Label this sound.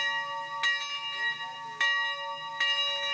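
steam whistle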